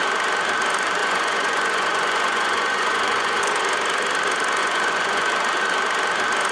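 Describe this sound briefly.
Steady mechanical whirring and clatter of an 8mm film projector running, with an even hiss and one constant high-pitched tone that never changes.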